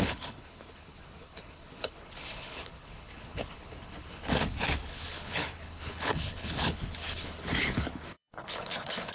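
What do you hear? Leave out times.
Hand work at a car battery: knocks, clicks and plastic scrapes as the battery and its plastic cover are fitted.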